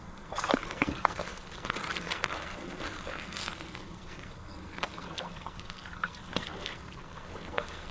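A hooked common carp splashing and thrashing at the surface in the shallow margin as it is played in and drawn over the landing net, a run of irregular water splashes and slaps.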